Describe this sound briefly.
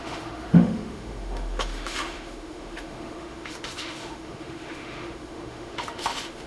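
Metal spoon scooping ricotta from a plastic tub and dabbing it onto lasagna noodles in a roasting pan.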